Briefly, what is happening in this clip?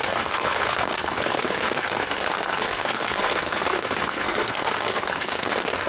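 Steady rain falling on a tent's fabric, a dense, even hiss of countless drops, heard from inside the tent.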